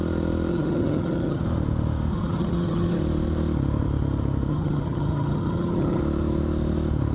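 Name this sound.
motorcycle engine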